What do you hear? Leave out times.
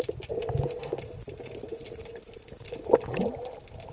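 Small waves lapping and splashing against an action camera held at the sea surface, with scattered little slaps of water.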